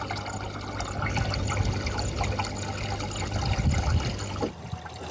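Water splashing and trickling steadily as a submersible cooler pump's outlet pipe pours culture solution back into a large plastic drum, circulating it to aerate it, with a low steady hum underneath. About four and a half seconds in, the hum stops and the sound drops quieter.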